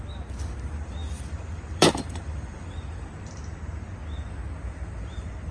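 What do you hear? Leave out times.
Two sharp clicks, the first louder, over a steady low rumble.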